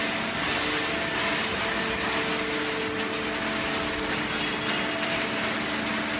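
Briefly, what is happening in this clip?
Horizontal hydraulic baler running: a steady, loud mechanical noise from its hydraulic pump and motor.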